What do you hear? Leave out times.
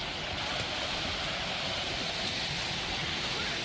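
Creek water rushing over rocks below a wooden footbridge, a steady even rush.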